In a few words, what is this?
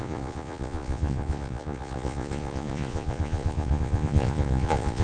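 motorcycle engine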